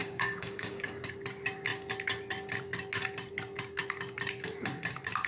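Wire whisk beating an egg-and-milk mixture in a cut-glass bowl, the wires ticking against the glass in a quick steady rhythm of about six or seven strokes a second.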